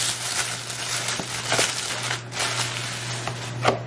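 Thin plastic shopping bag crinkling and rustling in continuous irregular crackles as it is handled and a plastic salad container is pulled out of it. A steady low hum runs underneath.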